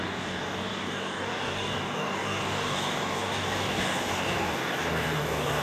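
Volvo FH16 truck's diesel engine running hard under full load as the tractor unit drags a weight-transfer pulling sled, a steady drone that gets gradually louder.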